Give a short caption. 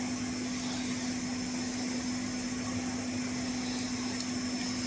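A steady low hum holding one pitch, over a faint even hiss, with a few faint light clicks.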